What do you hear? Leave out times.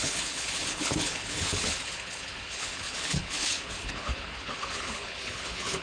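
Cardboard box being handled and its flaps pulled open.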